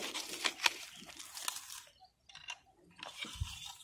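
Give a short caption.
A hand digger scraping and crunching through dry soil and straw.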